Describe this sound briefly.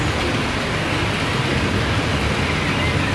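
Model train of grain hopper cars rolling on sectional track: a steady rolling rumble of wheels on rail joints.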